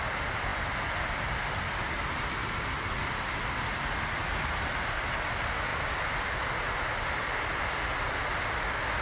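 Steady, even hiss of noise that cuts in abruptly out of dead silence about a third of half a second in and holds unchanged.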